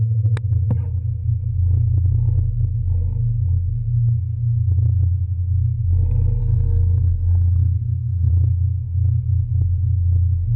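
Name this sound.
ferry engine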